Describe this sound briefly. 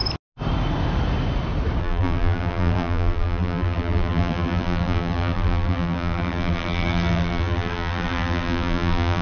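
Busy street traffic: buses, auto-rickshaws and motorbikes running past with a steady engine rumble, and a few short horn toots.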